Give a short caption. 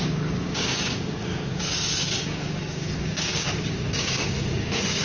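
Arc welding on steel.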